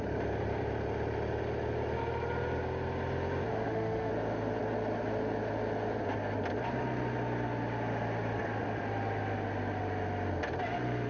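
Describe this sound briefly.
BMW R1100RT's boxer twin running at low convoy speed.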